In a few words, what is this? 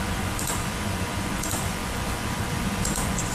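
computer mouse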